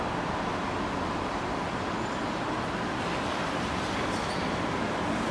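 Steady road-traffic background noise: an even rumble and hiss with no single event standing out, and a faint steady tone above it.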